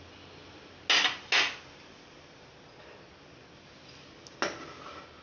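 Two sharp clinks of a utensil against a steel pot, about half a second apart, then a lighter single click near the end.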